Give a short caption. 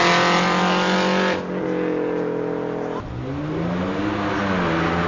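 Sports car engines revving hard under acceleration, heard across several abrupt cuts: first a held high rev.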